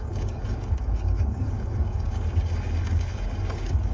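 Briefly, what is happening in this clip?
Steady low rumble of a car heard from inside the cabin.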